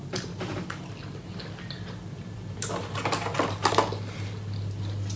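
Hands picking through a seafood boil in a disposable aluminium foil pan: scattered small clicks and crinkles, busiest about two and a half to three and a half seconds in, over a low steady hum.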